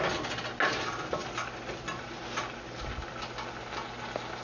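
Wooden spatula stirring a moist coconut and mango mixture in a saucepan: faint scraping and light ticks against the pan, with one sharper knock a little under a second in.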